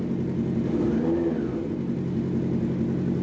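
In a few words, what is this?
motorcycle engine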